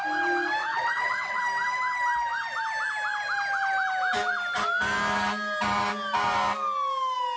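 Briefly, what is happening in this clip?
Fire truck sirens sounding together.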